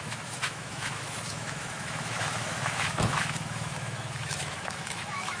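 A car door thudding shut about two and a half seconds in, the loudest sound here, over a steady low hum, with footsteps and small knocks on the roadside.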